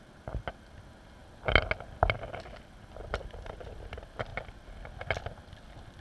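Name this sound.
clicks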